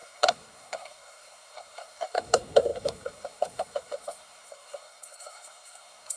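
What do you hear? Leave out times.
A potato being sliced on a plastic handheld mandoline: runs of quick scraping strokes and plastic clacks, with a couple of louder clatters as the slicer is handled.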